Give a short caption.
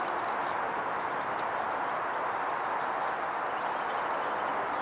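A steady outdoor rushing background noise, with faint, short high chirps and quick runs of ticking calls from small birds scattered over it.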